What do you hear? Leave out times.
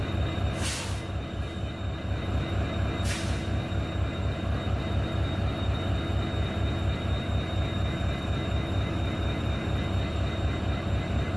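WDG4 (EMD GT46MAC) diesel locomotive running steadily: a rhythmic low engine throb under a steady whine from the cooling fan and generator equipment.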